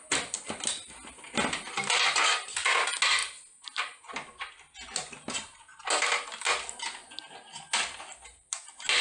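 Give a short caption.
Cable connectors being pulled out inside a desktop PC's metal case: irregular clicks and rattling of plastic plugs and cables against the metal.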